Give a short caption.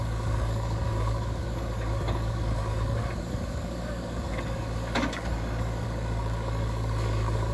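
Diesel engine of a JCB backhoe loader running steadily under working load, its note sagging and picking up again a few times as it digs and swings.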